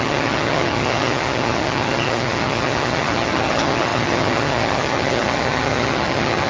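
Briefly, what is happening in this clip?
Diesel engines of a Liebherr R962 hydraulic excavator and a dump truck running steadily under work as the excavator loads spoil.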